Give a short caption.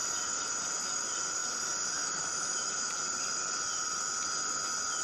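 Steady chorus of insects, a continuous high-pitched ringing drone that neither rises nor falls.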